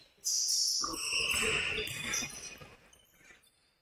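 Court sound of a basketball game in a gym: sneakers squeaking on the floor and a basketball bouncing, fading out in the second half.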